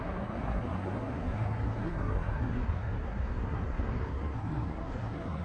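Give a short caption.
Car driving along a city road: steady engine and tyre noise.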